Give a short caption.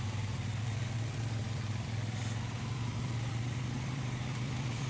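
ATV engine running steadily at low speed while crawling along a trail, a low, even drone.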